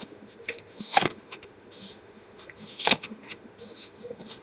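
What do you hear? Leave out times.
Tarot cards being shuffled and fanned through by hand.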